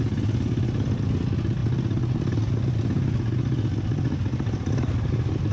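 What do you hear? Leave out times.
Trailmaster MB200 mini bike's built Predator 212cc Hemi single-cylinder four-stroke engine running steadily under load on a rough dirt trail, its pitch rising and falling a little with the throttle, with clatter from the bike over the rocky ground.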